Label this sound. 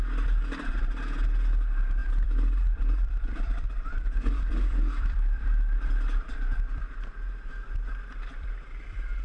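motorcycle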